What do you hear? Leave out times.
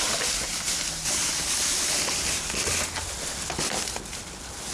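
Plastic trash bags rustling and crinkling as they are handled and moved, with a few sharp knocks.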